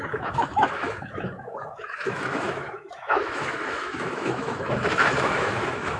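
Wind and sea-water noise aboard a small boat on open water, a steady rushing hiss that dips briefly about two and a half seconds in.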